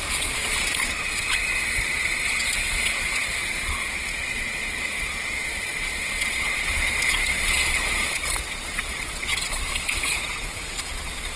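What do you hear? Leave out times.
Kayak paddling: water splashing and dripping off the paddle blades and washing along the hull in a faint steady wash, with a few louder splashes, over a low steady rumble.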